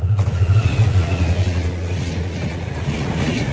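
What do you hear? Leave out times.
A train passing close by on the rails. First the locomotive's low, steady drone as it draws near.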